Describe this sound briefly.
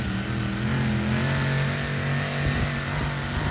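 Modified pulling tractor's engine running hard at high, steady revs as it drags the weight-transfer sled down the track; the note wavers slightly but holds.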